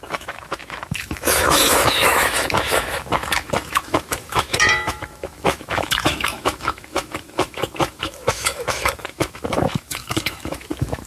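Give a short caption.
A person eating spicy kimchi stew with soft sujebi dough pieces, heard up close: several breathy slurps and blows over the hot food.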